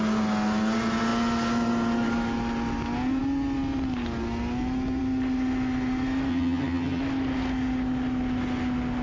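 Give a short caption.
Snowmobile engine running at a steady trail-riding speed.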